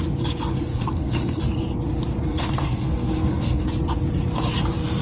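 Cat crunching dry kibble: faint, irregular crunching clicks over a steady low hum.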